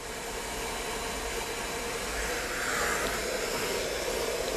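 Hair dryer with a diffuser attachment blowing steadily, growing louder over the first three seconds and then holding.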